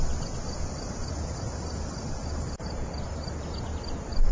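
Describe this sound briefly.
Crickets chirping in a steady chorus, with an even pulsing trill and a few low thumps.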